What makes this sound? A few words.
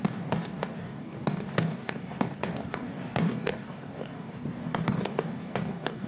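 fireworks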